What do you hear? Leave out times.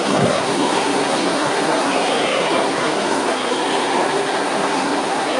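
Steady outdoor background noise.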